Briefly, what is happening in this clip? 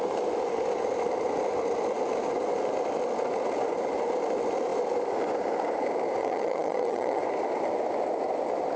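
Skateboard wheels rolling fast on asphalt, a steady rumbling roar.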